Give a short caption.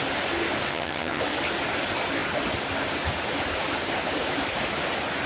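Tropical rain falling steadily, an even, dense hiss of water.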